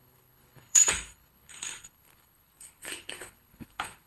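About eight short metallic clinks and taps, the loudest about a second in with a brief high ring: a metal teaspoon and spice jars knocking against bowls while spices are measured out.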